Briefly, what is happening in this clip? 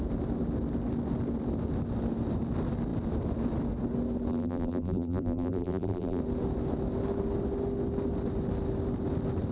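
Mercury Racing 300R Heavy Duty V8 outboard running steadily at high speed, its even engine note held under a loud rush of wind and water.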